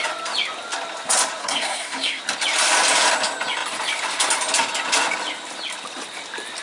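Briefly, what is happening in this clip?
Irregular clatter of knocks and scrapes from hand work on a concrete foundation beam.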